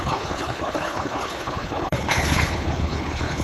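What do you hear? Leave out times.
Construction-site noise with an engine running steadily at idle.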